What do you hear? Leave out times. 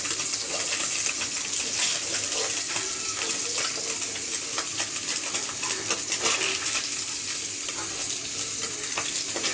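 Chapila fish sizzling in hot oil in a karai (wok) while a metal spatula scrapes and lifts them out, clinking against the pan and a steel bowl.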